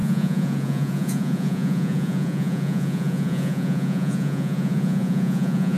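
Steady low hum of a diesel multiple unit's underfloor engine, heard inside the carriage as the train runs slowly along the station platform.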